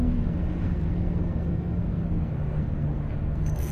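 Steady low drone of a boat motor running out on the bay, over a haze of wind on the microphone. A short high click comes near the end.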